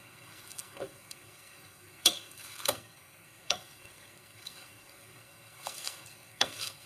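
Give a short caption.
Vegetables sizzling in a metal pan while being tossed with two wooden spatulas, which knock and scrape against the pan at irregular intervals over a faint steady hiss.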